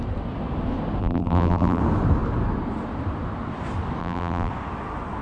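A car driving past, its noise building to a peak about one and a half seconds in and then fading.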